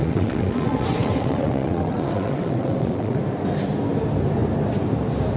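Steady low rumble and hiss of room background noise, with no distinct events.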